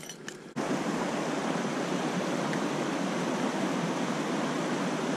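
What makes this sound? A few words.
stream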